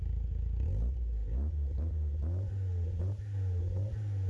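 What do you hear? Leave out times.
Volvo 940 Turbo's four-cylinder engine heard at the tailpipe of its 3-inch turbo-back exhaust.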